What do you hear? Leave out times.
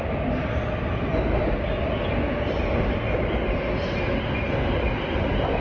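Keihin-Tohoku Line electric commuter train pulling in to the platform: a loud, steady noise of wheels on rails and motors.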